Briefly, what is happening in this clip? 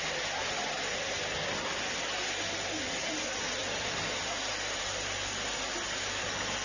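Steady running noise of a rotary bottle filling and capping line, its turntable feeder and conveyor moving small plastic bottles: an even hiss over a low hum.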